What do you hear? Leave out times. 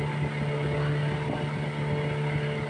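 Motorboat engine running at a steady drone as the boat cruises, with a constant low hum, over a rough rush of wind and water.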